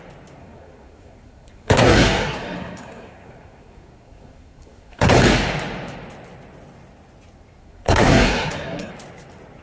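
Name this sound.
rifle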